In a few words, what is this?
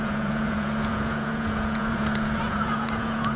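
boat engine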